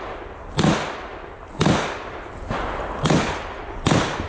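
Shots from a Smith & Wesson Model 325 Thunder Ranch .45 ACP revolver, fired four times roughly a second apart, each bang trailing off in a short echo.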